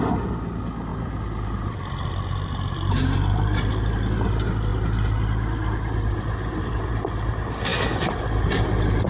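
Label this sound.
tractor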